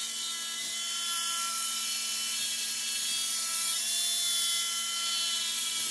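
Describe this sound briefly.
Angle grinder with a flap disc grinding a steel shaft as it turns in a lathe, over a steady machine hum.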